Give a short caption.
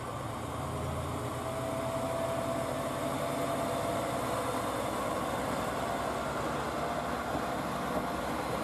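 KiHa 47 diesel railcar's engines idling with a steady low hum.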